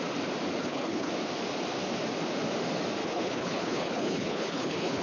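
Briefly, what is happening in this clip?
Steady wash of sea surf on a shore, with no distinct breaks or other events.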